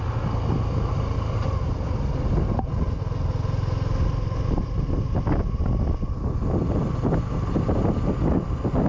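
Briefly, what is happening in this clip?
Suzuki V-Strom 250SX's single-cylinder engine running steadily at low road speed, with wind buffeting the microphone.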